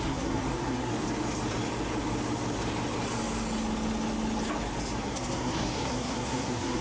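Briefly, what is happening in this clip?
Small tractor's engine running close up with a steady rattle, its pitch shifting now and then as the front-end loader moves a log hanging on a chain.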